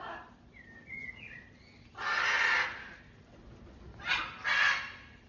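Blue-and-yellow macaw giving short raspy squawks: one soft one at the start, a thin chirp about half a second in, a longer, louder squawk around the middle, and two more close together near the end.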